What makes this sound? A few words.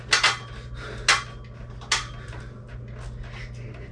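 pull-up bar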